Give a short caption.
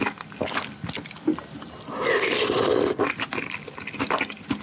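Close-miked wet chewing of spoonfuls of rice, pork belly and kimchi, with slurps of kimchi stew broth. The sound is a dense run of irregular smacks and clicks.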